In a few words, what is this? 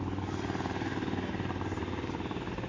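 vehicle engine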